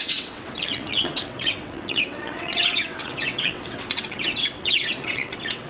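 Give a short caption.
Several budgerigars chattering: a run of short, high chirps mixed with warbling calls that slide up and down in pitch.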